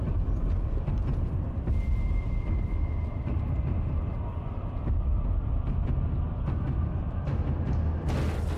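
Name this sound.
soundtrack rumble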